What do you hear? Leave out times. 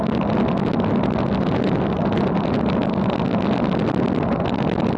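Steady rush of wind over a bike-mounted action camera on a road bicycle descending at about 30 mph, mixed with tyre and road noise.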